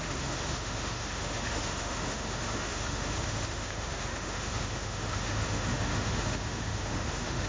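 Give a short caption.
Park fountain running: its water jet, and water overflowing the basin rim, splash steadily into the pool below as a constant rushing hiss. A low hum sits underneath and grows louder at times.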